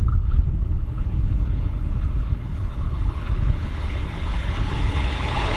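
ICE 3 high-speed train approaching on the line, the rushing noise of its wheels on the rails building steadily over the last few seconds, over a steady low rumble.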